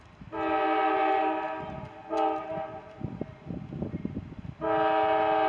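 CSX diesel locomotive's air horn blowing for a grade crossing: a long blast, a short blast, then another long blast starting near the end, each a steady chord of several tones. A low rumble runs between the blasts.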